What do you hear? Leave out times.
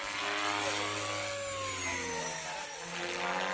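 SAB Goblin 700 electric RC helicopter with a three-bladed main rotor flying past in the air: a whining rotor and motor hum with blade swish.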